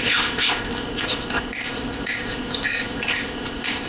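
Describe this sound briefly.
Metal fork clicking and scraping on a plastic plate while picking up food: a run of short, sharp clicks.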